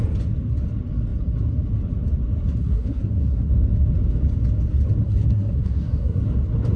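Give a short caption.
Steady low rumble of a limited express train running on the rails, heard from inside the passenger car.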